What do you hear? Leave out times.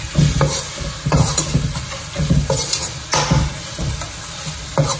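A metal slotted spoon stirs and scrapes onions fried with spice powders in a non-stick wok, with the food sizzling. The spoon knocks and scrapes against the pan in irregular strokes.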